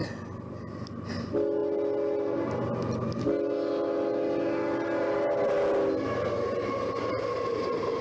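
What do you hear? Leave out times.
Locomotive air horns blowing a series of chord blasts, some long and some short, over the rumble of a passing freight train. The horn chord changes pitch abruptly from one stretch to the next, as clips of different trains are cut together.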